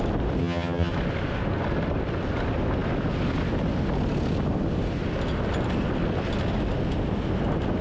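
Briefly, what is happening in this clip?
Wind buffeting an action camera's microphone on a moving motorcycle, a steady rushing noise over the motorcycle's engine and road noise.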